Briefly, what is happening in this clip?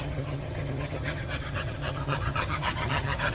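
A dog panting quickly.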